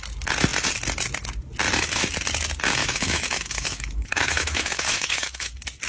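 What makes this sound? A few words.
slime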